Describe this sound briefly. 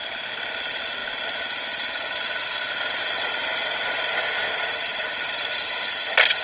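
Dirt bike engine running steadily, heard muffled and thin from the rider's camera.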